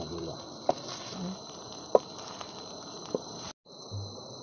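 Steady high-pitched chirring of crickets and other night insects, with a few sharp clacks of a spatula against a metal wok as fried rice is stirred. The sound drops out briefly near the end.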